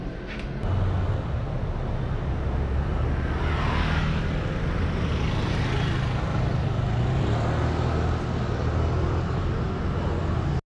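City street traffic: motor scooters and small cars running and passing on a cobbled street, a steady low rumble of engines and tyres. The sound drops out for a moment near the end.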